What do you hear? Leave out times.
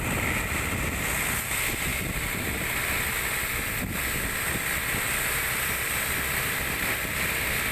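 Truck driving along a road, heard from its open cargo bed: steady engine and road noise with wind buffeting the microphone.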